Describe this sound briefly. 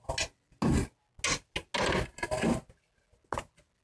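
Side channel with pile weatherstrip being handled and fitted against a wooden frame: a string of faint, irregular short scrapes, rubs and knocks.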